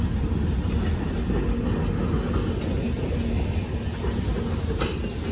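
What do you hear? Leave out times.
Freight cars of a long manifest train rolling past close by: a steady heavy rumble of steel wheels on rail with a low hum and scattered clicks.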